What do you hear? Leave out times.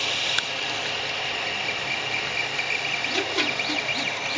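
Creality CR-10 3D printer running, its stepper motors and fans giving a steady high whine.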